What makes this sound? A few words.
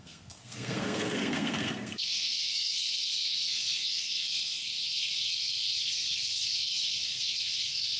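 birds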